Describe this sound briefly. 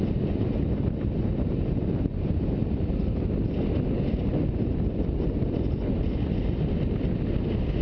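Steady wind rush on a vehicle-mounted camera's microphone, with the running and road noise of a vehicle cruising along a winding road.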